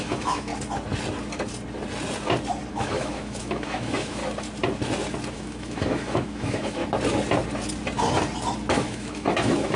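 A person coughing several times after eating dry corn flour, over a wooden spoon scraping and knocking in a stainless steel saucepan as stiff fufu dough is stirred.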